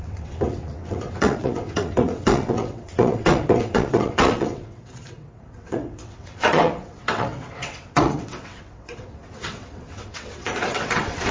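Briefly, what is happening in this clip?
Rusted sheet steel under a 1969 Ford F250's cab being bent and pried loose by hand: irregular metallic clanks, knocks and scraping, with a few louder knocks.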